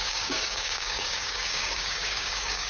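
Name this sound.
frying food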